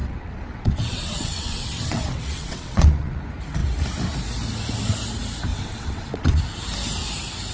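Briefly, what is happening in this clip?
BMX bike tyres rolling and rumbling across a skatepark ramp, with four sharp thuds spread through as the wheels hit or land on the ramp.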